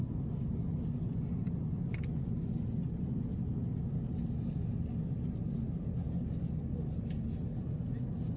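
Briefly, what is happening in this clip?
Steady low rumble of an Airbus A350-1000's cabin in flight, airflow and engine noise, with a few faint clicks.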